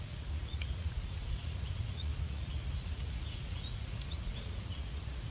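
An insect's high-pitched pulsing trill, cricket-like, repeating in bouts of one to two seconds with short breaks, over a faint low rumble.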